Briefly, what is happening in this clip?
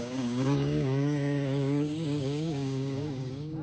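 Enduro motorcycle engine running at fairly steady revs with small wavers of throttle, gradually fading as the bike rides away.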